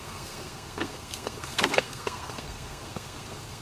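Low, steady background rumble with a few soft clicks and knocks, about one second and two seconds in.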